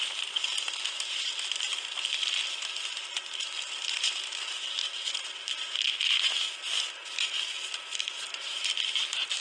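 Dried corn kernels being shelled by hand off a small cob and dropping onto newspaper: a steady run of small clicks and crackles, with a few louder bursts about two-thirds of the way through and again near the end.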